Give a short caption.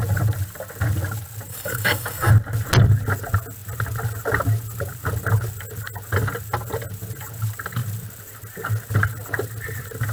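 Small waves slapping and lapping irregularly against the hull of a moored tunnel race boat, heard from a camera on the boat, with a few sharp knocks.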